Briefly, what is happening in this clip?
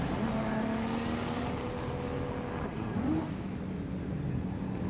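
Rally car engine idling steadily.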